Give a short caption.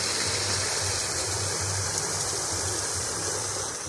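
Rushing, splashing water from a rock-lined pond with a water wheel.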